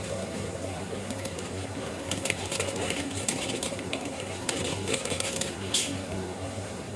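Crinkling and crackling of a foil spice packet as masala powder is shaken out of it into a steel pan of vegetables: irregular clicks and rustles, the sharpest about six seconds in.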